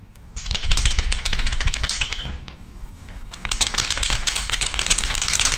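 Wooden massage roller worked firmly over the shoulder through a shirt: a dense run of fast wooden clicking and rustling that starts about half a second in, eases briefly near the middle, then picks up again, louder.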